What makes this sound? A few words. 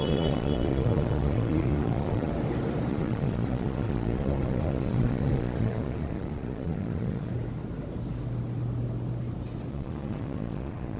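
siren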